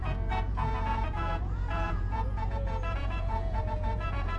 Carter's Steam Fair, Palmer Park, Reading, UK - The organ on the carousel at Carter's Steam Fair
A chance encounter with an old fashioned fair on Palmer Park. Art Deco arcade machines, a creaky old Waltzer, and an old fairground organ belting out tunes on the carousel. Stood and listened in the sunshine until Mark got bored of waiting! I love the sound, it reminds me of being very young and going to the Beamish steam fair with my parents and grandparents.
Wokingham, UK